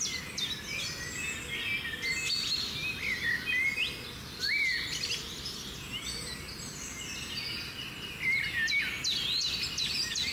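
Small birds chirping and singing faintly: many short whistled notes and chirps that glide up and down, several overlapping, over a low background hiss.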